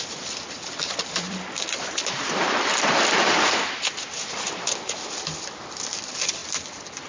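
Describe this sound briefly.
Swells of rustling with many small clicks and taps, and two brief low hums.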